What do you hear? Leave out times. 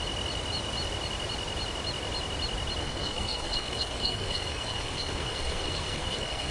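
Insects singing.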